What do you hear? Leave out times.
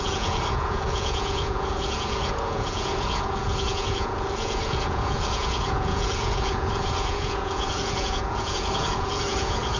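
A motor running steadily with an even, unchanging hum, under low wind rumble on the microphone.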